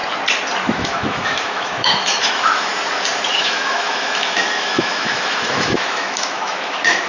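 Spoons and dishes clinking and knocking now and then during a meal, a few sharp clinks among softer taps.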